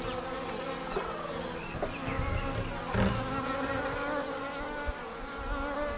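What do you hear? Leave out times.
Several honeybees buzzing faintly, their overlapping wingbeat hums wavering up and down in pitch.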